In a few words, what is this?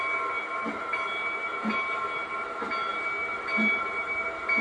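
model train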